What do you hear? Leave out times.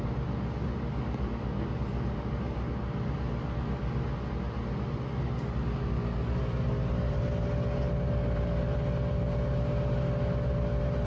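GE PTAC packaged terminal air conditioner running after startup, its fan blowing steadily.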